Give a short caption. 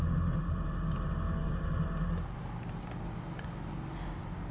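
A car driving, picked up by a camera on its hood: a steady low rumble of road and wind noise.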